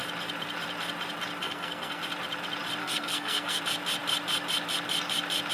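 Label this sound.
metal lathe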